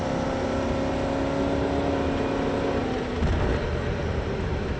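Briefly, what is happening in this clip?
Car engine heard from inside the cabin, pulling away from a stop and picking up speed, its pitch rising and dropping back several times as it shifts up through the gears, with road rumble beneath.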